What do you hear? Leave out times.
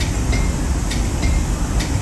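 Caltrain commuter train running, heard from on board: a steady low rumble of wheels on rails and the moving car.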